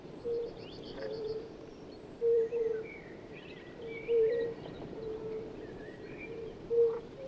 Sirutėnai, Lithuania, fire-bellied toads
Fire-bellied toads (Bombina Bombina) singing.